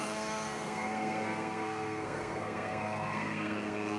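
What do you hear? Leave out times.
Engine of a radio-control Extra 330 aerobatic model plane buzzing steadily in flight.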